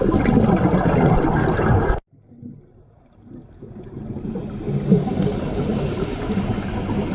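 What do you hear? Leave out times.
Underwater sound of a scuba diver's regulator.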